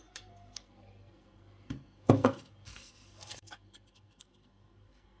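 A metal spoon clinking against a bowl and scraping chutney across a flatbread, a few light clicks, with one louder dull knock about two seconds in.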